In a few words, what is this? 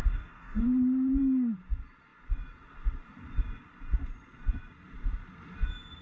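bicycle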